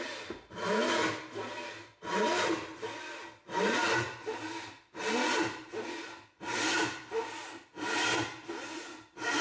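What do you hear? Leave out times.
ECE 700 mm wooden frame saw with a fine-toothed Japanese universal turbo cut blade rip-sawing a board, each stroke a rasping burst.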